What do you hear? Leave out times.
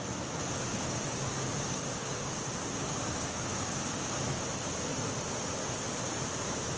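Waterfall pouring over rocks into a pool: a steady, loud rush of falling water with a bright hiss.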